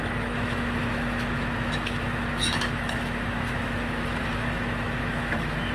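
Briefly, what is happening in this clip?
Volvo tracked excavator's diesel engine and hydraulics running steadily as its demolition grab works the timber wreckage.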